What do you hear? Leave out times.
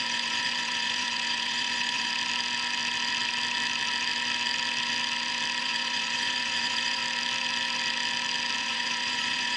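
Hitachi DK522C-10 hard drive running a seek test: the spindle motor's steady whine with a continuous rapid buzz of the heads seeking back and forth across the tracks.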